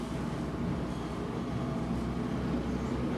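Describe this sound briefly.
QR 2000 class diesel railmotor under way, heard from inside.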